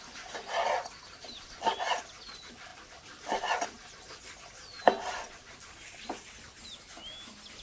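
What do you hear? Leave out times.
Knife cutting raw meat on a wooden cutting board: irregular sharp knocks and soft slicing swishes.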